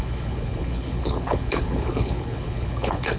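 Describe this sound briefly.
Close-miked chewing of a frozen cream-filled milk bun.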